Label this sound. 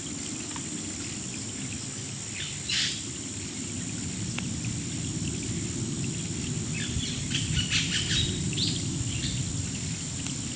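birds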